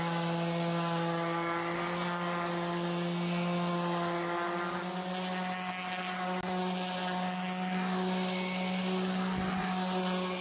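DeWalt random orbital sander running on 60-grit paper across a scrap-lumber butcher-block top: a steady motor hum with a scratchy sanding hiss.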